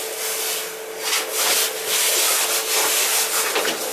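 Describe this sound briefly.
Rustling and rubbing of a rucksack's fabric and straps as it is handled and packed, with a few sharper clicks from its fittings.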